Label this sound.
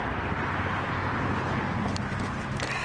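car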